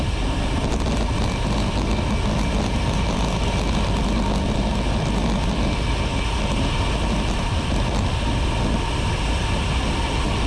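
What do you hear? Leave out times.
Steady wind rush on the microphone and road noise from a road bike riding along, unchanging throughout, with a heavy low rumble and a faint steady high tone.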